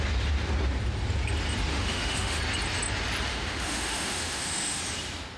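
Electric commuter train rolling past a platform: a low wheel-and-motor rumble that slowly fades, with a brief high hiss about three and a half seconds in.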